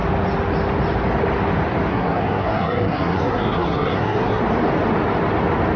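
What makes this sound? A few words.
traffic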